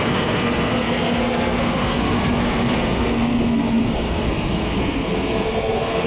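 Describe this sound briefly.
NS DDZ double-deck electric train pulling away from the platform.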